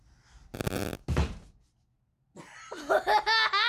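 A dull thump with a rustle about a second in, then a young girl laughing loudly in high, squealing peals from about two and a half seconds in.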